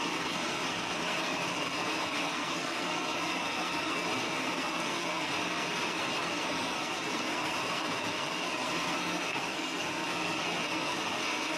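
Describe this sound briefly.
Band sawmill running steadily.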